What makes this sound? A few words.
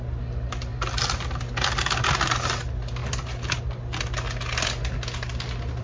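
plastic bag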